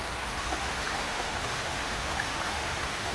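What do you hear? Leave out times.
Water rushing steadily down a whirlpool vortex, with a few brief splashes as small plastic toys drop into the funnel.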